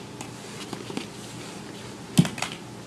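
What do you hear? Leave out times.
Hollow plastic ball-pit balls clicking and tapping together as a baby handles them: a scattering of sharp, light knocks at uneven intervals.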